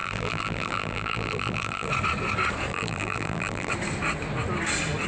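English bulldog panting rapidly and steadily, a fast even rhythm of short rasping breaths.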